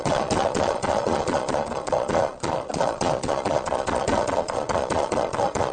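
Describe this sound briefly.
Wooden pestle pounding garlic cloves and salt in a wooden mortar.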